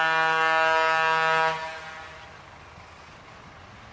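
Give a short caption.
Diesel locomotive's multi-tone air horn sounding four blasts: long, long, short.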